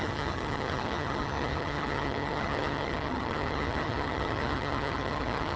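Diesel-electric freight locomotive rolling slowly past with its engine running, a steady low rumble.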